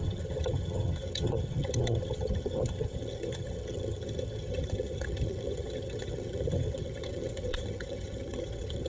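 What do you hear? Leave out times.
Underwater sound taken through a submerged camera.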